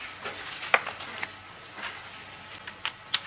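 Paper rustling with scattered short clicks and crackles, a few sharper ones, as document pages are handled and turned near a desk microphone, over faint steady room hiss.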